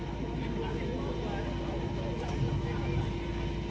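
Steady low rumble with a thin, steady hum in the background and faint, indistinct voices, in a pause between a man's words over a public-address microphone.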